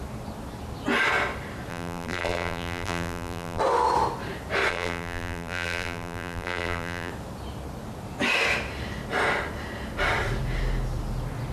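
A woman's short, forceful breaths, about nine of them spaced roughly a second apart, timed with her dumbbell reps: breathing hard from exertion.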